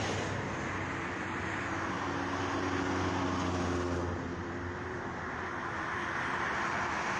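Highway traffic: a steady rush of tyre and engine noise from cars and a truck passing on a multi-lane toll road, easing a little about four and a half seconds in and building again near the end.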